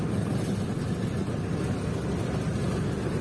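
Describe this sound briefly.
Truck engine running steadily as the truck drives along.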